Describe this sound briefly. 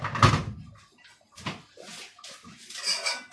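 A metal spoon clinking and scraping against a frying pan as curry sauce is stirred, with water poured from a pot into the pan and the liquid rushing and bubbling.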